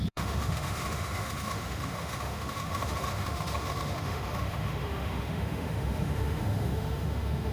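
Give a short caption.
Portable forced-air shop heater running steadily, a continuous blower-and-burner noise.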